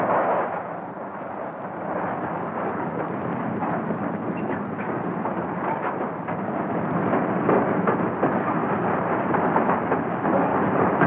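Hot coke being pushed out of a coke oven, a steady rumbling roar of fire with crackling throughout, a little louder at the very start and again after about eight seconds.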